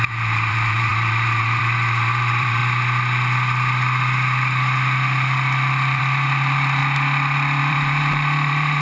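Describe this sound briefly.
Formula Vee race car's 1200 cc air-cooled Volkswagen flat-four engine, heard from the cockpit, pulling hard at racing speed.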